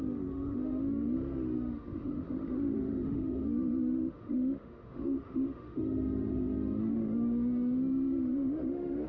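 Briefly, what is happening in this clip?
Enduro dirt bike engine heard from on the bike, its revs rising and falling continuously with the throttle as it is ridden along a trail.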